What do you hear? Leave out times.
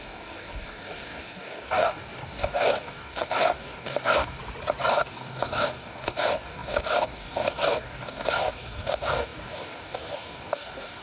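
Knife chopping vegetables on a wooden board.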